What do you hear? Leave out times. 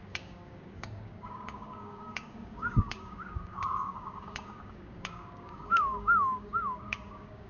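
A caged zebra dove (perkutut) cooing: a long run of short, evenly spaced coo notes that each rise and fall.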